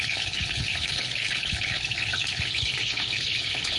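Chicken wings frying in shallow hot oil in a frying pan: a steady sizzle with many small crackling pops.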